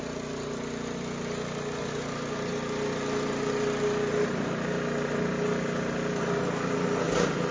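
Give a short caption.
Gas-powered two-stage snow blower engine running steadily while throwing snow, growing gradually fainter as the machine moves away.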